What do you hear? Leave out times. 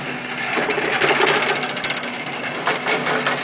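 Uneven rushing wind and snow noise on the microphone, rising in several surges.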